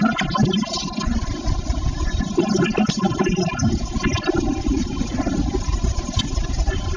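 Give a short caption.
Voices over a steady low rumble.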